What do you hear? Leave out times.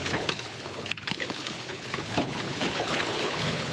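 A Toyota FJ Cruiser crawling past through a shallow muddy creek bed, its tyres crackling and snapping over dry bamboo and branches, with the engine rumbling low underneath.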